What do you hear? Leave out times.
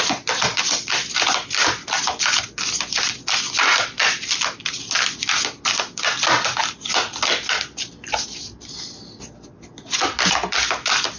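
A Many Queens Tarot deck being hand-shuffled.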